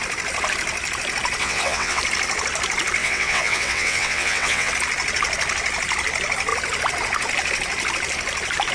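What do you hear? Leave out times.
Thin stream of water from a miniature pump's hose trickling and splashing onto sand-covered toy vehicles, steady throughout with small droplet ticks.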